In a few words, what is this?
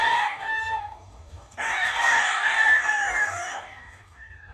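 rooster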